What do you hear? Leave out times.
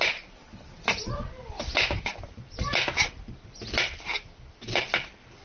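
Kitchen knife chopping a raw sweet potato into chunks on a cutting board.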